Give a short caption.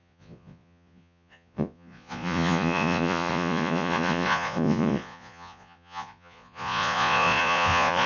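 Electric hand mixer beating butter and xylitol in a stainless steel bowl.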